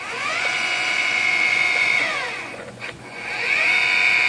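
Celestron NexStar SE mount's slew motors whining. The pitch rises as they speed up, holds, and falls away as they stop about two and a half seconds in. After a click it rises again and holds. The high, steady whine shows the motors getting full power at full slew speed.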